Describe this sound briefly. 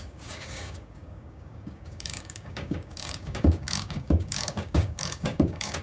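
Socket ratchet wrench clicking in steady repeated strokes as a bolt is driven into an unthreaded engine mounting hole, cutting its threads.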